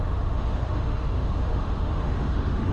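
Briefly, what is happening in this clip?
Moto Guzzi V7 Classic's air-cooled transverse V-twin running under way, its note rising and falling gently with the throttle, under heavy wind noise on the microphone.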